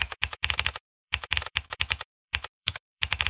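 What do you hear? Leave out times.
Typing on a computer keyboard.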